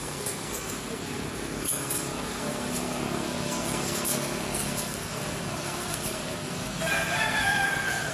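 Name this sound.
rooster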